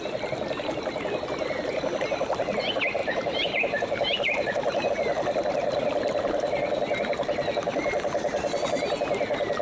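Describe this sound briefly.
Frogs croaking.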